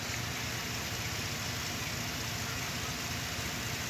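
2017 Chevrolet Silverado engine idling steadily with the hood up, just started after its thermostat and engine coolant temperature sensor were replaced to cure a P0128 code.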